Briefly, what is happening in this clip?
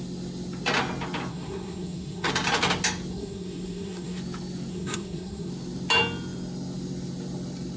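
Kitchenware handled on a gas stove: about half a dozen short knocks and clinks of a saucepan, a can and utensils.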